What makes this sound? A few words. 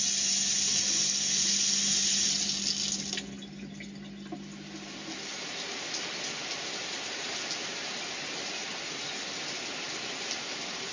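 faucet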